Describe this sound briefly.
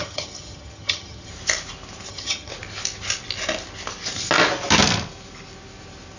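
Irregular taps, clicks and brief rustles of a new phone and its packaging being handled during an unboxing.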